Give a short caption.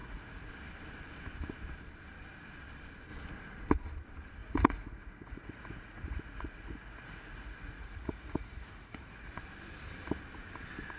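Wind rushing over a moving camera's microphone with road rumble, broken by scattered clicks and knocks from bumps in the road.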